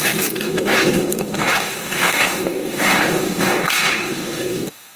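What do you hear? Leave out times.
Metal clicks from the lock of a Hall breech-loading flintlock rifle as its parts are worked, over paper rustling and tearing as a paper cartridge is handled and loaded into the breech.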